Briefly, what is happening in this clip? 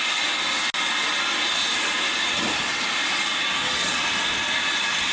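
Railway station bustle around a standing train.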